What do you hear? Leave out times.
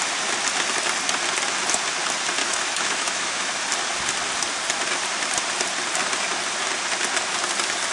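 Heavy downpour of a cloudburst.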